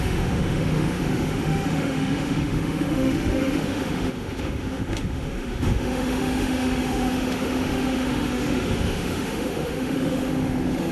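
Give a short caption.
Caterpillar 320D excavator's diesel engine running at working speed, a steady drone whose lower tones rise and fall as the arm and bucket move earth.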